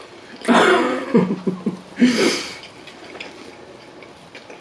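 A woman coughing with her mouth full: a sharp cough about two-thirds of a second in, a short one after it, and a rougher, breathy cough a little past two seconds.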